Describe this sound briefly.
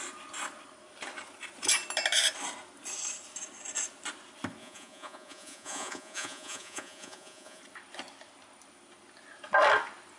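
Kitchen handling sounds: clatter and knocks of a wooden cutting board and a metal loaf tin on a marble counter, and a knife scraping around the inside of the tin to loosen a baked banana oat bread.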